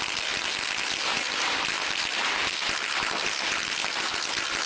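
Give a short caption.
A long string of Chinese firecrackers going off in a dense, unbroken rapid crackle of pops, steady and loud.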